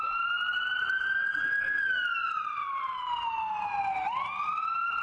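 Emergency vehicle siren wailing, its pitch sweeping slowly up and down, each rise or fall lasting about two seconds. It begins to fade near the end.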